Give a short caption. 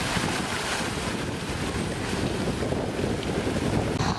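Wind buffeting the microphone: a dense, fluttering low rumble over a steady hiss.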